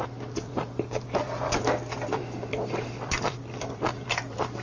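Close-miked chewing of a mouthful of gwamegi (semi-dried Pacific saury) wrapped with scallion and garlic: soft wet clicks and light crunches, several a second, irregular. A steady low hum runs underneath.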